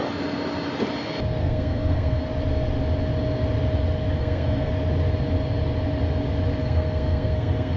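Steady interior noise of an Embraer Phenom 100 light jet in climb: the twin turbofans and rushing airflow make a constant drone with a faint steady whine. About one and a half seconds in, the sound shifts to a heavier low rumble.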